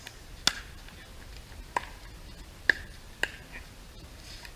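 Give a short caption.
A pickleball rally.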